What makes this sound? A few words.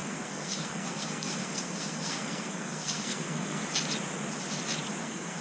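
comb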